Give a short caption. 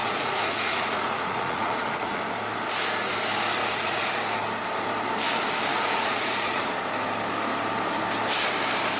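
Plasser track tamping machine at work, its engine and tamping units running loudly and steadily with a low hum and a high whine.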